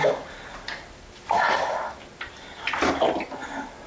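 Water sloshing inside a gallon plastic jug as it is swung out to the side in chops, twice, about a second and a half apart.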